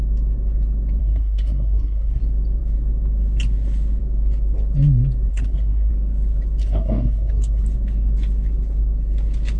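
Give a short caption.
Steady low rumble inside a stationary car's cabin, with scattered clicks and crackles of chopsticks and a plastic sushi tray while someone eats.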